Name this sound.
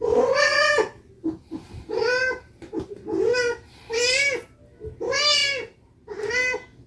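cat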